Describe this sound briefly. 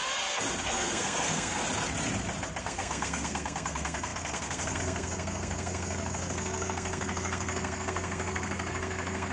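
Kirloskar 5 kVA diesel generator engine starting up.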